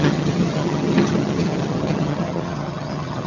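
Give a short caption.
Single-car diesel railbus running into the station.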